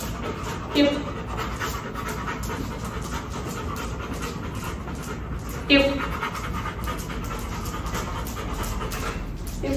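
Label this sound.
dog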